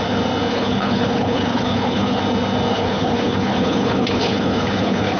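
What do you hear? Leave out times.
Steady hum of a Harrison metalworking lathe's electric motor and drive running, with a few light metallic clicks from tools being handled.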